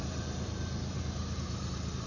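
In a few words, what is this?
locomotive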